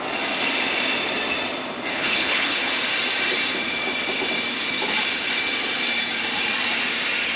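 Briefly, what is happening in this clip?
Wheels of an SBB electric locomotive and double-deck passenger coaches squealing as the train rolls slowly across the station tracks: several high squealing tones over a rail rumble.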